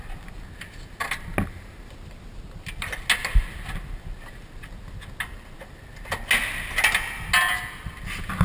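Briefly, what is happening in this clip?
Irregular clicks, knocks and scraping as the old EVAP vent solenoid valve assembly and its hoses are handled and pulled free under the truck.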